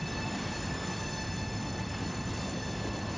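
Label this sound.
freight train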